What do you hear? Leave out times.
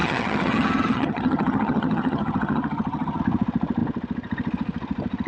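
KTM 500 EXC-F single-cylinder four-stroke engine.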